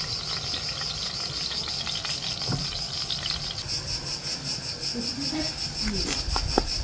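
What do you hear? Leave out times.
Minced meat sizzling as it fries in a cast-iron pan over a wood fire, stirred with a wooden spoon.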